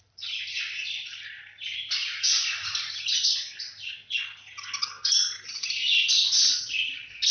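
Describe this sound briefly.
A flock of budgerigars chattering and chirping without pause, many high calls overlapping.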